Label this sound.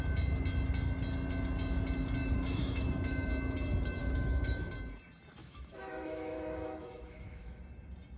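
train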